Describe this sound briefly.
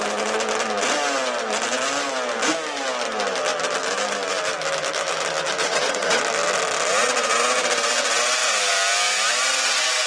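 Drag-racing ATV engines revving in quick blips at the starting line.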